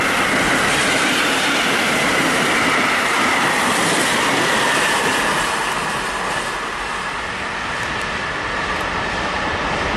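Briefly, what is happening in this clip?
Container freight train rolling past at speed: a steady, loud noise of wheels on rails.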